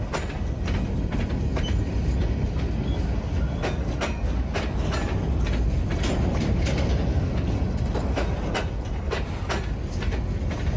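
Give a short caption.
Wood-chip hopper cars of a freight train rolling past, a steady low rumble with wheels clicking and clanking irregularly.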